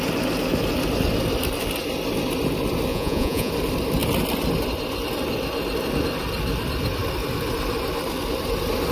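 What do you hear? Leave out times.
Simulated truck engine sound from a GT Power multi-function sound unit, played through the speaker of a Tamiya King Hauler RC truck as it drives, rising and falling in pitch with the throttle.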